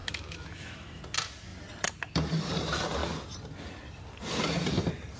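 Hand tools and metal parts clicking and clinking against a Harley-Davidson Twin Cam 110 engine being stripped down, with a few sharp clicks in the first two seconds and two longer scraping, rustling stretches after that. A steady low hum runs underneath.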